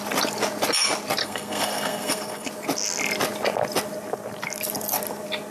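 Close-miked eating and drinking sounds: chewing, mouth clicks and swallowing gulps from glasses of drink, in short, irregular bursts.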